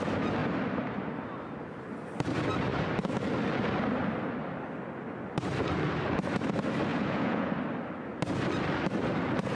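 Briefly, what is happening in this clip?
Aerial fireworks display: shells bursting in loud bangs and dense crackling.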